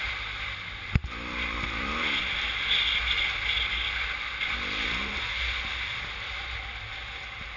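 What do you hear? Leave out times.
Motorcycle riding on a gravel dirt track, heard at the rider's helmet: steady rumble and wind rush, with the engine note rising and falling a few times.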